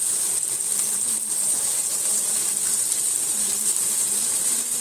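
Sliced onions sizzling steadily in hot oil in a karahi.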